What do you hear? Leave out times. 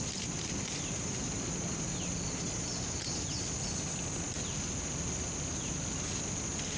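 A machete blade chopping and scraping into soil around an elephant foot yam tuber.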